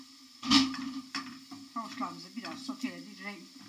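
Grated carrots frying faintly in oil in a pan, with one sharp knock a little under a second in; low talking runs through.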